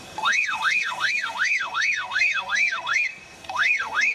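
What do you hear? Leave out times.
Baofeng UV-5R handheld radio's alarm function sounding through its speaker.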